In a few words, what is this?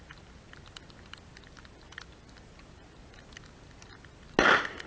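shotgun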